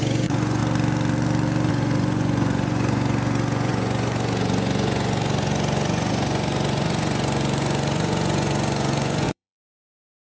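Small household-scale rice milling machine running steadily under power, a constant mechanical hum; it cuts off suddenly near the end.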